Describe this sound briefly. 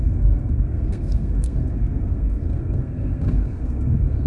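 Low, steady rumble of a car's engine and tyres, heard from inside the cabin as it drives along a street.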